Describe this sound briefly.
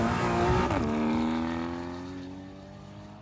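A sports car's engine accelerating hard as it pulls away.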